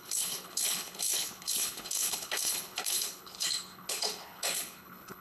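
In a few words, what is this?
ratchet wrench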